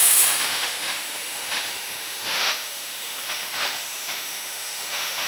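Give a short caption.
Plasma cutting torch on a portable CNC gantry cutting steel plate: a steady hiss of the arc and air jet with frequent irregular crackles.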